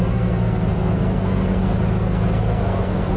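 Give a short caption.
Diesel engines of a Claas Scorpion 756 telehandler and a Fendt 720 Vario tractor running steadily at close range, with a fainter note rising and falling as the telehandler works its boom and grab bucket loading manure.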